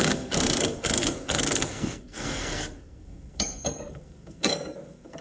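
Cordless impact wrench hammering in about seven short bursts over three seconds as it undoes a rear suspension bolt, followed by two sharp metallic clinks.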